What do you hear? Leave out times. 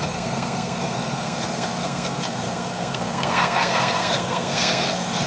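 Airbrush spraying paint.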